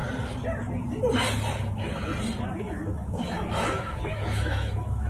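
A man breathing hard with exertion, a sharp, hissy exhale about every one and a half seconds in time with each overhead press against resistance bands, over a steady low hum.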